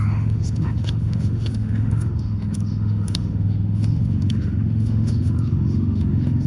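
A black stray cat crunching dry kibble off the ground, a scatter of small sharp crunches and clicks. Under it runs a steady low hum.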